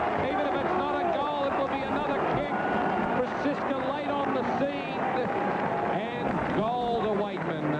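Radio commentators' voices overlapping one another over loud, steady stadium crowd noise just after a goal is kicked.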